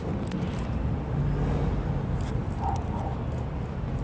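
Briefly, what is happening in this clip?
A cat chewing wet cat food.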